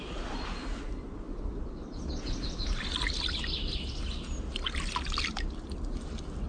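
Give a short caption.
A hand swishing and splashing in shallow pond water, with trickles and drips, while songbirds sing.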